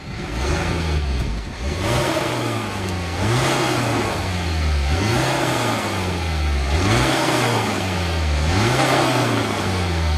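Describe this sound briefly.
BMW 420d's four-cylinder turbodiesel breathing through a Cobra Sport stainless steel performance exhaust, revved again and again at standstill.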